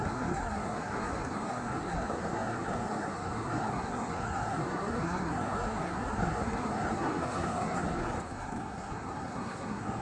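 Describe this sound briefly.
Passenger coach of a locomotive-hauled Mugunghwa train running, heard from inside at its rear window.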